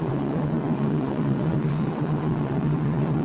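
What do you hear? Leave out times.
Passenger train rolling slowly along a station platform, heard from an open coach doorway: a steady rumble of wheels and running gear.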